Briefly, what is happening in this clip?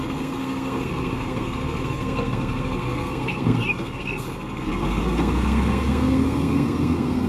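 Garbage truck at work.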